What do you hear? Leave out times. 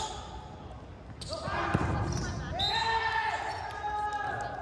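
Indoor volleyball play in a large gymnasium: sharp slaps of the ball being struck and hitting the floor, with players shouting calls, all echoing in the hall.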